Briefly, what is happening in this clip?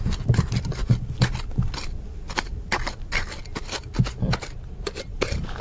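Small hand tools scraping and tapping at rock and gravel, with stones clinking.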